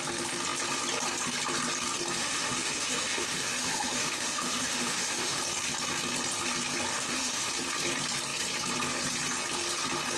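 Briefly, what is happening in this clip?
A thin stream of water falling steadily into a pond and splashing on the surface, an even rushing sound without a break.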